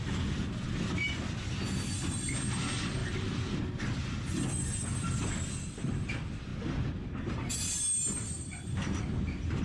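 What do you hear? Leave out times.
Freight train of log-loaded flat wagons rolling past.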